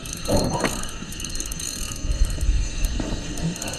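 Small size-1000 spinning reel clicking in quick, irregular runs of high ticks.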